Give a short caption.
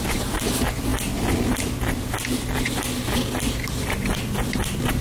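Scissors snipping through cardboard tube.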